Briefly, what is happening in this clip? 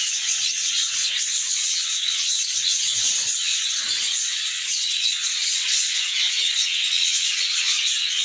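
A flock of budgerigars chattering, a steady unbroken mass of high chirps and warbles.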